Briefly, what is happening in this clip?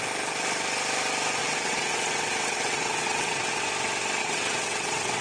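Home-built tin-can Stirling engine running steadily at high speed, its flywheel spinning with a continuous mechanical whir.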